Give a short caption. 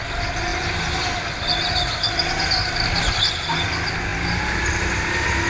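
Go-kart engine heard from the driver's seat, its pitch rising along the straights and falling away into the corners, with the tyres squealing through the turns.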